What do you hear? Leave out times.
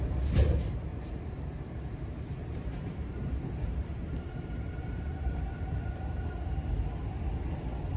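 Inside a Toronto subway car (TTC Line 2 T1 train): the low running rumble eases as the train stands at a station.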